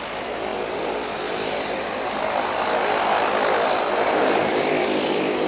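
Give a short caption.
Steady jet-engine hum and whine at a Boeing 737 MAX on pushback behind a tug.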